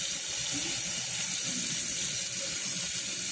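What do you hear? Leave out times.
Tap water running steadily into a stainless steel sink, splashing onto a paintbrush held in the stream and into a shallow pool of water.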